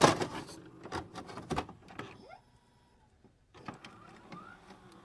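Camera clicking: a run of sharp mechanical clicks in the first two seconds, the loudest just after the start, then a click about four seconds in followed by a few fainter ones.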